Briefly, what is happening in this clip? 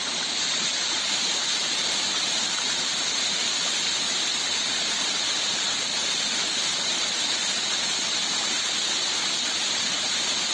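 Basin fountain's water jets splashing into the pool, a steady, unbroken rushing of falling water.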